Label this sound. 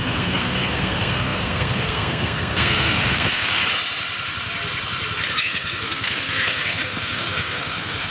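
steam locomotive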